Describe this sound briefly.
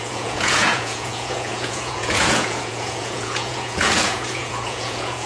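A deck of cards being shuffled by hand.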